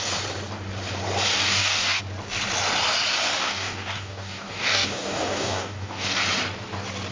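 Wind buffeting the camera microphone in uneven gusts of hiss, over a steady low hum.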